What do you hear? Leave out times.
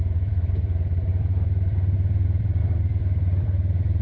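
Polaris Ranger XP 900 side-by-side's twin-cylinder engine running steadily with a deep drone while riding, with scattered light clicks and knocks over it.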